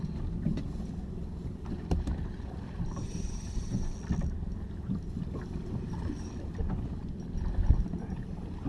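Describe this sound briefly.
Water slapping against the hull of a small motorboat.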